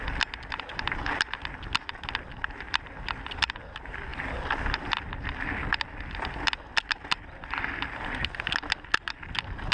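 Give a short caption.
Mountain bike riding fast over a rough dirt and gravel trail: tyres running on the ground with dense, continuous rattling and knocking from the bike over stones and roots.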